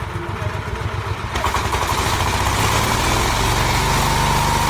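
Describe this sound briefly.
Small engine of a portable band sawmill idling.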